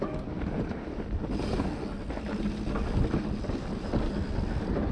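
Enduro motorcycle engine running, with wind buffeting the microphone.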